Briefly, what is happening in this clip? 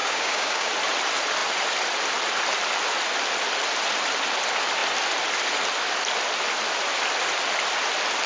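Shallow, fast pocket water of an upland river rushing steadily over and between boulders: an even, unbroken wash of water.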